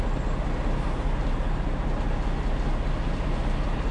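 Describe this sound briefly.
Heavy diesel truck engine running steadily at idle, a deep even hum heard from inside the cab.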